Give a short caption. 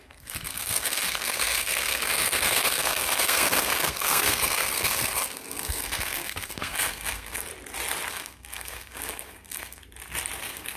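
Dunkin' x BarkBox plush munchkin-box dog toy crinkling and rustling as a golden retriever puppy noses into it, chews and paws at it. The rustling is uneven.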